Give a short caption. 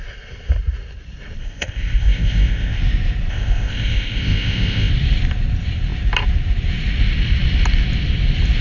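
Skis sliding and scraping over packed snow on a downhill run, with wind rushing on the microphone.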